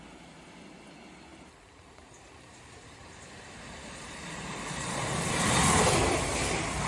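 A Siemens Desiro electric multiple unit approaching and running fast through a station. A rising rush of wheel and air noise is loudest about six seconds in as the coaches sweep close by, and stays loud to the end. Before it, for about the first two seconds, there is the fainter rumble of a receding container freight train.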